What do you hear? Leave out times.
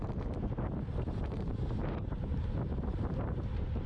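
Steady, heavy wind buffeting a bike-mounted camera's microphone as the road bike rides at racing speed.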